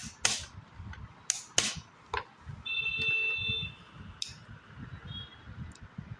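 Sharp metallic clicks and clinks as pliers and a screwdriver work a return spring onto the reverse lever of a heavy sewing machine, heard several times. About two and a half seconds in, a steady high tone sounds for about a second, and again briefly at the end.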